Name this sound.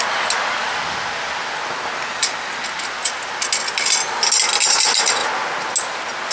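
metal tools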